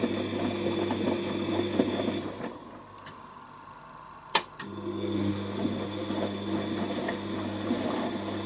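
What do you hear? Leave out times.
Whirlpool AWO12963S washing machine tumbling its load with a steady motor hum during the load-sensing phase of the cotton cycle.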